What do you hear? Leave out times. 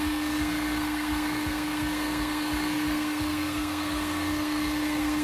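Electric heat gun running: a steady rush of blown air with a steady motor hum.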